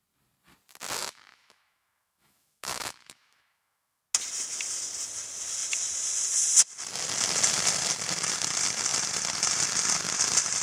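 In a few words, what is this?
fountain firework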